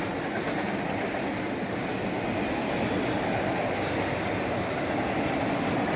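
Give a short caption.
Multi-note horn of the BNSF ET44C4 locomotives leading a freight train, sounded in several blasts as the train approaches; the last blast is held long and falls in pitch as the locomotives pass.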